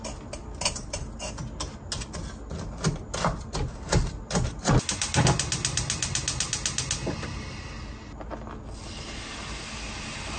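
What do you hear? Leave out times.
Scattered kitchen clicks and taps.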